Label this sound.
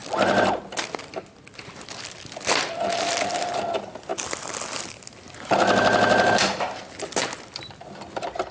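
sewing machine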